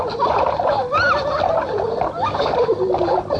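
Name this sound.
women's voices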